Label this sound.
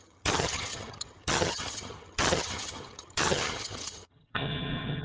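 shotgun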